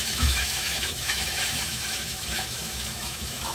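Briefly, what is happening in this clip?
Water rushing steadily through the pipework and valves of a micro hydropower plant, a constant hiss.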